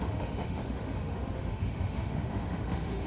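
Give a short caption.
Union Pacific freight train rolling past, its cars making a steady, loud rolling noise of wheels on rail.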